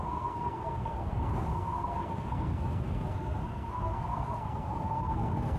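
Strong wind howling: a deep, continuous rumble with a high, wavering whistle over it that rises and falls slightly.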